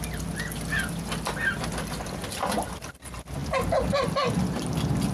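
White domestic geese calling: a few soft calls, then four quick honks in a row about three and a half seconds in.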